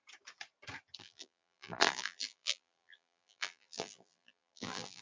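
Cardstock being cut on a paper trimmer and handled: a run of short clicks and scraping rustles, with a sharper burst about two seconds in and a longer rustle about five seconds in.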